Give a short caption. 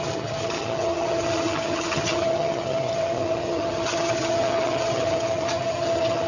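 Upright vacuum cleaner running on carpet with a steady motor whine, sucking up dirt and small debris that crackles and rattles through it in quick irregular clusters.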